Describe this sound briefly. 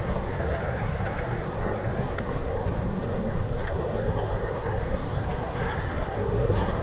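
Steady rushing and gurgling of river water moving along a shelf of ice at the bank, with a low rumble underneath and small irregular swells in level.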